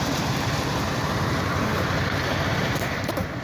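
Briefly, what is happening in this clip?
Garbage compactor truck's diesel engine running steadily.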